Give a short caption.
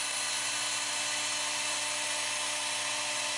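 High-speed router spindle on a CNC wood lathe, running steadily while it mills a spiral groove into a turned wooden baluster: a continuous whine over cutting noise.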